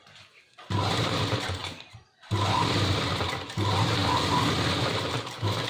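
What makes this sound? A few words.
sewing machine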